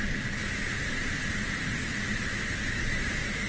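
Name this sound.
background hiss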